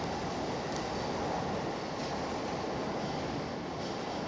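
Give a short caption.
E257-series ten-car electric express train departing and accelerating past.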